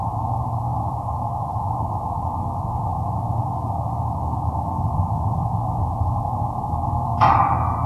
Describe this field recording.
Recording from contact mics attached to the chain link fence on the bridge over Klondike Park Lake. The center of the bridge floats on the lake and its ends are suspended from the shore. The drone from the Labadie Energy Center power plant, 1.3 miles away from the park, is a constant presence. Sound of a plane starts at 1:20.